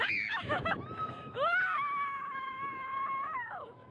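Roller coaster riders screaming: a short scream that rises and falls, then one long scream that slides down and stops near the end.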